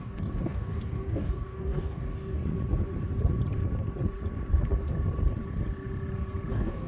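Electric trolling motor driving a canoe, running with a steady whine, under gusty wind rumbling on the microphone.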